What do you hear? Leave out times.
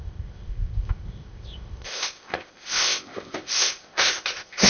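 Wind rumbling on the microphone with a few light footsteps.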